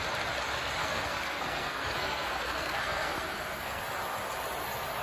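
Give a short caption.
Model train cars rolling along the track close by.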